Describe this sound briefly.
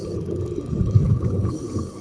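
Scuba divers breathing underwater.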